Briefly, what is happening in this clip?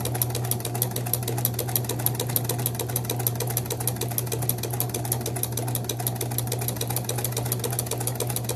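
Kenmore 158.1603 sewing machine running steadily, its needle stitching rapidly over a steady motor hum, while a monogram attachment moves the fabric to sew a letter.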